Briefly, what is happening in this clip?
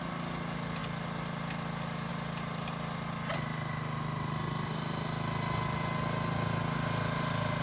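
The 6.2-horsepower engine of a Kubota TR70 walk-behind tiller running steadily at a constant speed, with a few brief clicks spaced through it.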